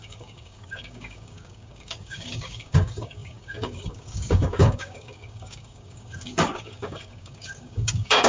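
Stones and soil clods tumbling in a rotating wire-mesh trommel drum and dropping out of its end into a metal trailer bed: irregular clattering knocks, with a quick run of louder ones near the end.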